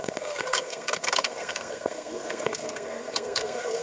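Hand tools and small metal parts being handled, giving scattered clicks and jangling clinks, with a cluster about a second in and another past the three-second mark.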